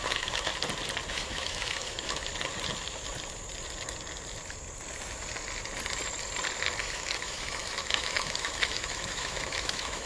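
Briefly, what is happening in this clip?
Bicycle tyres rolling steadily over a gravel trail, a continuous crunching crackle of small stones under the wheels over a low rumble.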